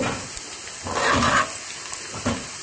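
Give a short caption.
Sliced onions and cumin seeds sizzling steadily in hot oil in a frying pan.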